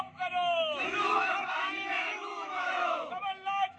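A group of men shouting protest slogans: one voice calls out, then many voices shout together for about two seconds, followed by more short shouts.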